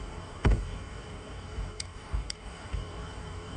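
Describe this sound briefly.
Clicks from a computer mouse and keyboard during code editing, over a steady low hum.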